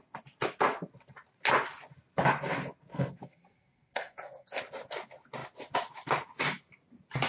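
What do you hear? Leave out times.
Irregular crinkling and tearing of plastic and cardboard packaging in short, uneven bursts as a card box is unwrapped and opened.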